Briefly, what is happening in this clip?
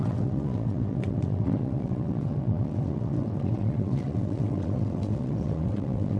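Running noise of a 200 series Shinkansen heard from inside a passenger car moving at speed: a steady low rumble from the wheels and running gear, with a few light clicks.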